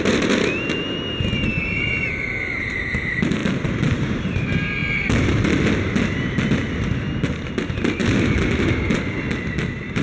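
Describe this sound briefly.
Aerial fireworks display: a dense, continuous barrage of shell bursts, bangs and crackling.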